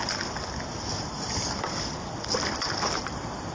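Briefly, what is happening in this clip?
Water splashing in a series of short, sharp bursts as a carp thrashes at the surface close to the bank.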